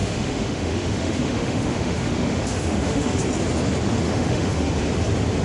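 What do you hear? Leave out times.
Autorack freight cars rolling past: a steady, loud rumble and clatter of steel wheels on the rails.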